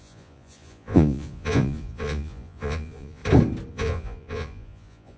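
Rhythmic creaking squeaks starting about a second in, roughly seven strokes a little over half a second apart, several falling in pitch, from a dry metal joint being worked back and forth during exhaust work under a car. It needs a little oil.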